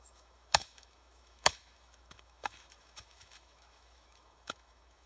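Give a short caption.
Bulgarian winged hatchet on a freshly fitted green-wood handle splitting small pieces of wood on a chopping block.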